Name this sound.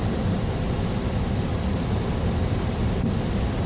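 ambience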